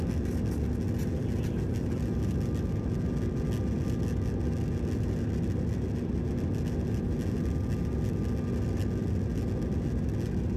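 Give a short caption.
Aircraft engines and airflow making a steady low drone with a constant hum in it.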